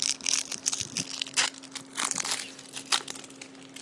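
Foil Pokémon booster-pack wrapper crinkling and crackling in the hands in irregular bursts.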